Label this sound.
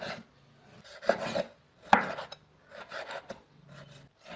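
knife chopping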